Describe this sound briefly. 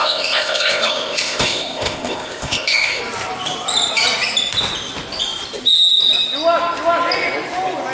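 Handball game sounds in a sports hall: players shouting and calling to each other, the ball bouncing on the floor, and shoes squeaking.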